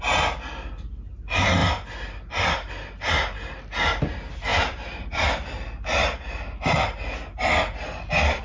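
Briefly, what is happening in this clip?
A man panting hard, winded after a heavy set of squats.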